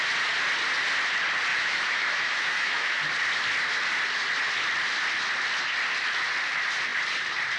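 Concert hall audience applauding, a dense, steady crackle of many hands that dies away near the end, heard on an old cassette recording.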